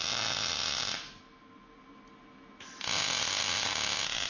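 Welding arc burning on a pipe joint, crackling and hissing in two bursts: one about a second long at the start, then a longer one from about three seconds in.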